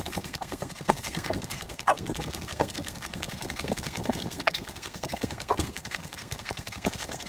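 Running footsteps on a tarmac path: a quick, steady run of shoe strikes with scattered clicks and knocks.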